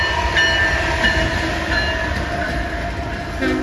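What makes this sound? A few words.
freight train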